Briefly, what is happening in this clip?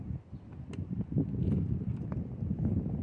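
Footsteps going down concrete steps.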